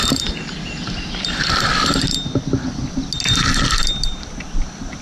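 Fishing reel whirring and clicking in three short spurts as a hooked bass is played in.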